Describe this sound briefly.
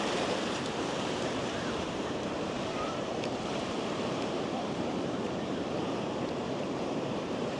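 Ocean surf: waves breaking and washing up the beach in a continuous rush.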